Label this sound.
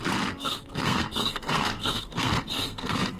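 food chopper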